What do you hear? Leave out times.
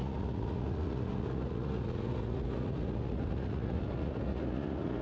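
Yamaha R7's 689 cc parallel-twin engine through an Akrapovic exhaust. It idles steadily.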